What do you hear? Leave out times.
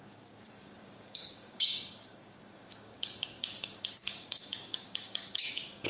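Young caged lovebird singing.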